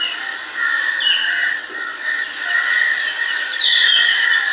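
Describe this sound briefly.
Birds chirping: short, repeated downward chirps over a continuous twittering chorus.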